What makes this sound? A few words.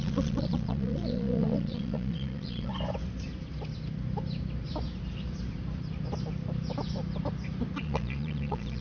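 rooster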